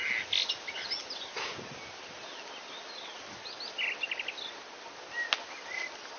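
Small birds chirping faintly in scattered short calls, with a quick run of notes about four seconds in, over a quiet outdoor background hiss.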